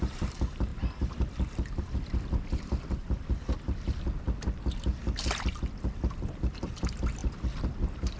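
Wind rumbling on the microphone and water slapping the hull of a small fishing boat, a low rumble pulsing about four times a second. A short sharp noise cuts through about five and a half seconds in.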